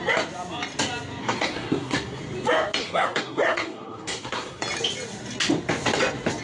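Butcher's knife clacking and scraping on a wooden chopping block as beef is sliced, a dozen or so short, sharp knocks, with voices in the background.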